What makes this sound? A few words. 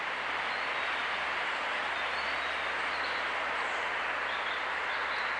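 bird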